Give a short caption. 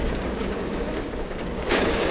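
Rain storm: a steady rush of wind and rain that swells and eases in gusts, with wind rumbling on the phone's microphone.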